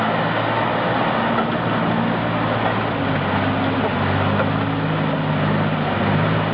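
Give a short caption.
Heavy logging truck's engine running under load as the log-laden six-wheel-drive truck pulls through deep mud. The engine note shifts up and down a little.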